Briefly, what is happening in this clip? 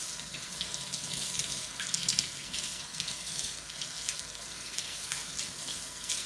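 Kitchen faucet running into a sink as muddy beet greens are rinsed.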